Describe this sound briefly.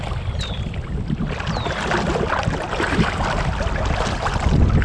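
Water splashing and lapping against a kayak hull under paddling, with wind buffeting the microphone in a steady low rumble.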